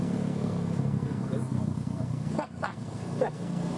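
A motor vehicle's engine running close by, a steady low drone that eases off about two and a half seconds in.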